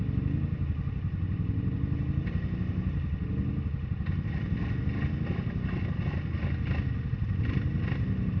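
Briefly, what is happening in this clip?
ATV engines running, the pitch rising and falling as a quad stuck axle-deep in mud is throttled and worked forward; it is stuck without four-wheel drive engaged.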